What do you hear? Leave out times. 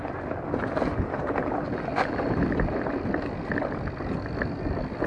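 Astrix Stryke full-suspension mountain bike rolling down a dirt trail: knobby tyres on loose dirt and roots, with a steady rushing noise and small clicks and clatters from the bike.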